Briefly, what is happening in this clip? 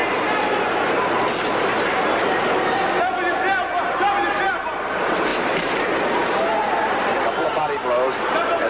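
Arena crowd at a boxing match: a steady hubbub of many voices.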